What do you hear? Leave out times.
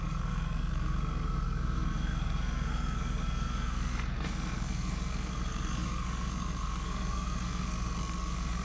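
Loud, steady motor drone with a low hum, from the 2003 GMC Yukon Denali.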